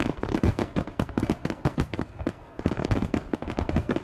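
Fireworks display: a rapid barrage of aerial shells bursting, several bangs a second with no pause.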